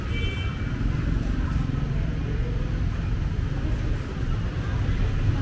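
Street traffic: motor vehicles running past in a steady, low rumble.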